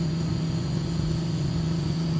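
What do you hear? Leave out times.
A diesel pulling tractor at full power, dragging a weight-transfer sled down the track with its engine running loud and steady.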